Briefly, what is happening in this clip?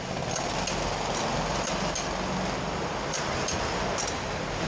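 Go-kart engines idling.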